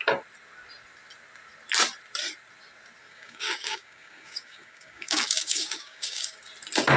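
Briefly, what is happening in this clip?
Handling and opening a cardboard gimbal box: scattered taps, clicks and rustling of the packaging, with a few sharp knocks.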